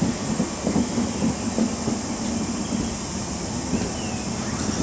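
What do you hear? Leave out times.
Express train passenger coaches rolling past at speed: a steady low rumble of wheels on rails, with an irregular clatter from the wheels.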